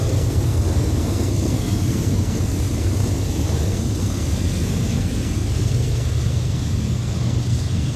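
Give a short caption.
Norfolk Southern freight train passing close by.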